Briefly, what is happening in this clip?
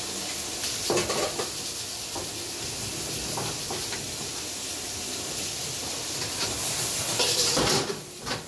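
Restaurant kitchen clatter: dishes, pots and cutlery knocking and clinking at irregular intervals over a steady hiss.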